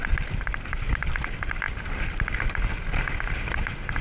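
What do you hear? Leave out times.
Scott mountain bike rattling over a loose, rocky trail: tyres crunching on stones and the bike clattering with each bump, over a low wind rumble on the microphone.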